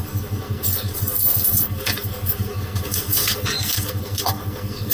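Light clicks and taps of kitchen bowls and containers being handled, several scattered through, over a low steady hum.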